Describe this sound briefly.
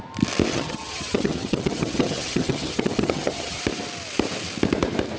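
Consumer aerial fireworks firing in quick succession: rapid launch thumps and bursting cracks, with several stretches of dense crackle and hiss.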